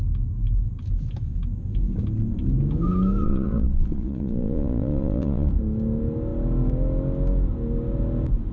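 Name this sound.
car engine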